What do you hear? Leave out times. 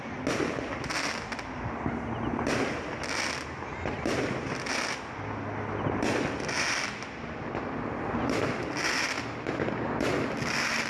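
Fireworks going off.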